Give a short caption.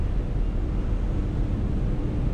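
Steady loud rush of wind through the open door of a small jump plane in flight, with the plane's engine and propeller droning underneath.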